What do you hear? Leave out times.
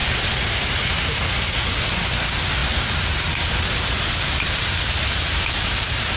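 Meat sizzling steadily on a hot round grill pan.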